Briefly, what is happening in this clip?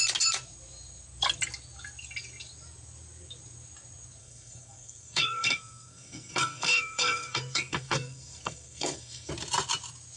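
Filtered gold-bearing aqua regia solution poured from one glass beaker into a larger glass beaker, splashing and trickling in four spells, with light clinks of glass.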